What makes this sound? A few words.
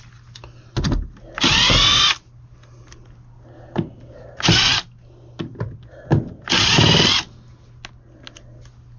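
cordless drill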